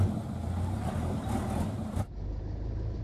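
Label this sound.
truck engine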